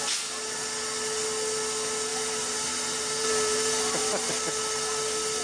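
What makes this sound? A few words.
steam locomotive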